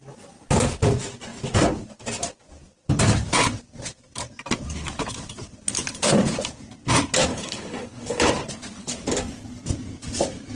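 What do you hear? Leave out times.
Sheet tinplate cut from a mustard oil tin being handled and pressed by hand, giving irregular clicks, taps and knocks of thin metal.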